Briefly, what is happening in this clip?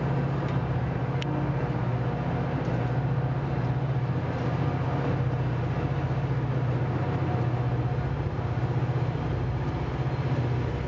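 Metra commuter train of stainless-steel bilevel gallery cars running past on the rails: a steady, loud rumble of wheels and running gear.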